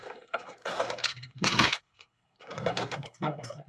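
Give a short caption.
Scrap CD-ROM drive circuit boards clattering and clinking as they are handled and lifted off a plastic scale tray, in a series of short rattling bursts.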